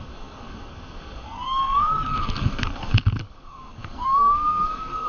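Whitewater rushing and splashing around a raft running a rapid, with a cluster of sharp splashes near the middle. Rafters yell twice over it, two long rising whoops held high.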